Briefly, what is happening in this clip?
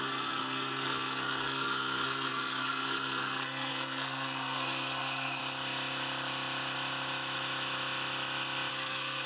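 2011 Dodge Caliber's four-cylinder engine held at about 4,000 rpm in Park with the accelerator pressed by a boot, running steadily at high revs.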